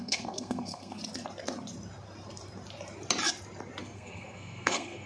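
A spoon stirring thick haleem in a metal pot, scraping and knocking against the pot's sides and bottom, with a few sharper clinks at irregular intervals.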